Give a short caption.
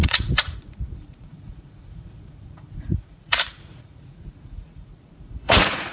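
MP5-clone with a binary trigger: a few scattered single reports and clacks while the gun is worked after a stoppage.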